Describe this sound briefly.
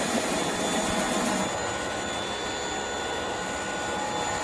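A pressure washer running and spraying water steadily through a rotary surface cleaner onto concrete.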